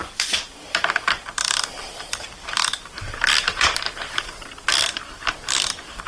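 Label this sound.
hand tool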